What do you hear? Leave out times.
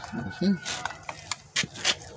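Scattered clicks and light knocks from a Stihl MS 192T top-handle chainsaw being handled and its parts worked by hand, over a faint low hum.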